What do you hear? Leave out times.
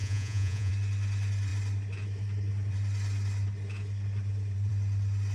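Small bench drill switched on.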